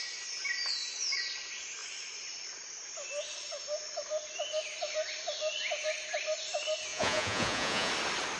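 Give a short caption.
Background soundtrack of birds chirping.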